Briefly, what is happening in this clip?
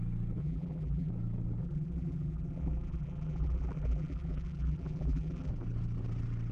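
Cruise boat's engine running with a steady low drone, with a steady hiss of wind and water on top.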